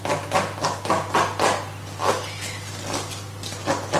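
A utensil stirring thick buttercream in a clear plastic tub: quick, irregular scrapes and knocks against the tub's sides and bottom, several a second.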